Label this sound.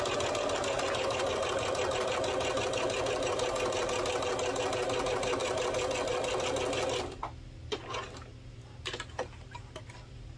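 sewing machine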